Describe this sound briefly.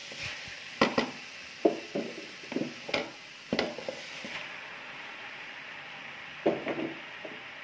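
Stir-fried vegetables and chicken sizzling in a metal pan, with scattered sharp knocks and scrapes from a wooden spoon stirring against the pan; boiled elbow macaroni is added and tossed through.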